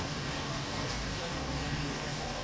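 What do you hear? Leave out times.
Indistinct background voices over a steady low hum.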